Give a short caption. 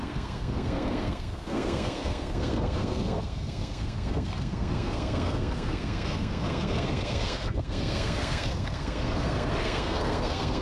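Wind rushing over an action camera's microphone while riding a snowboard fast downhill, mixed with the hiss and scrape of the board on groomed snow.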